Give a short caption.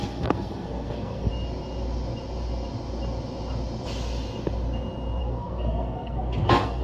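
M7 railcar toilet flushing.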